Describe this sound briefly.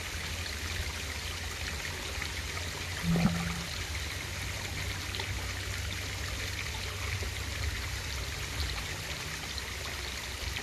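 Steady flowing-water noise picked up by a camera submerged in a pond, with a low steady hum underneath.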